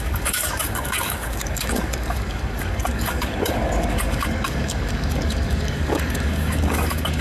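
Meerkats eating loaches from a stainless steel bowl: a run of small irregular clicks and scrapes from claws and snouts against the metal bowl and the gravel.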